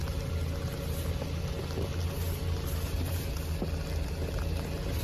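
Snow brush sweeping snow off a car, with faint scrapes and taps, over a steady low rumble.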